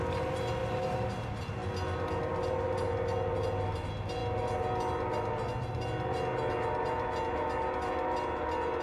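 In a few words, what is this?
train horn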